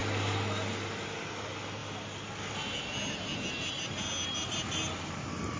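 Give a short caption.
Road traffic heard from a moving two-wheeler: a steady wash of engine and road noise.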